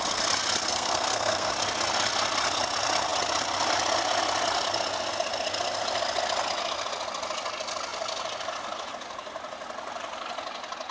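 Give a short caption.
Class 37 diesel locomotive's English Electric V12 engine working hard as it passes close at the rear of a train of coaches, with a steady high whistle over the engine note.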